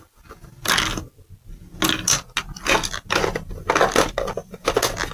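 Hard plastic clicks, taps and rattles from a small plastic My Mini MixieQ's ranch playset being handled. Its tiny toy pieces are packed inside and the cube-shaped case is closed, with a sharp click at the end.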